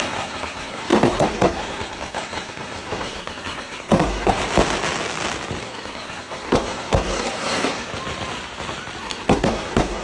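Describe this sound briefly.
Consumer fireworks going off.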